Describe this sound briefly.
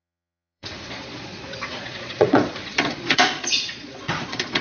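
Oil heating in a steel wok, with short hissing crackles, among sharp kitchen clicks and knocks.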